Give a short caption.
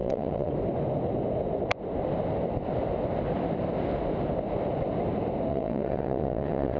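Loud wind rushing and buffeting on an action camera's microphone in flight under a tandem paraglider, as the glider swings through a steep banked manoeuvre.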